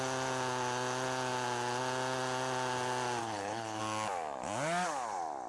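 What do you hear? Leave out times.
Two-stroke chainsaw engine running at high revs.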